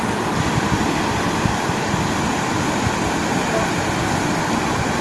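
River water rushing steadily over a rocky cascade and rapids.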